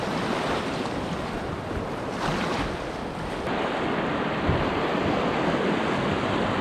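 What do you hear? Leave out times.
Steady rushing of river whitewater, with a couple of brief knocks.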